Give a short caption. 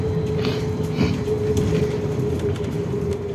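BKM 32100D trolleybus under way, heard from inside: a steady rumble of tyres and body, with the electric traction drive's whine slowly rising and falling in pitch, and a few knocks and rattles.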